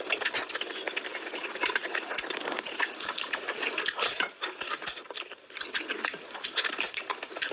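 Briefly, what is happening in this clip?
Close-miked eating sounds of mutton curry and rice eaten by hand: chewing, mouth smacking and wet squelching of gravy-soaked rice between the fingers, a dense, continuous run of small clicks.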